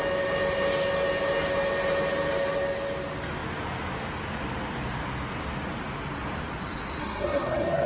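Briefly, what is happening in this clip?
Commercial front-load washing machine running as its drum tumbles laundry: a steady motor whine over the hum of the turning drum.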